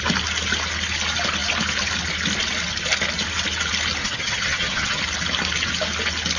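Water pouring steadily from a spout and splashing down, a continuous rush that begins about a third of half a second in, with a low steady hum underneath.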